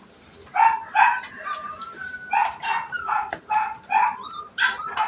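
A dog yipping: a run of about ten short, high calls over five seconds.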